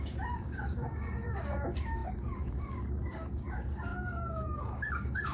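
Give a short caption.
Micro exotic bully puppies whimpering and yipping.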